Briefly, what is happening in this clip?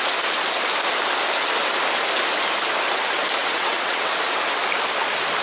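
Recorded rain ambience: steady rainfall, an even hiss with small drop ticks scattered through it.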